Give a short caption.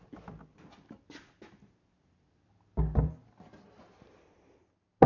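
Solid-wood slab waterfall table being turned over and set down on a workbench.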